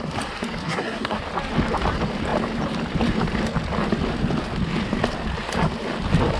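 Mountain bike riding over a dirt forest trail: steady tyre noise with many small clicks and knocks from the bike.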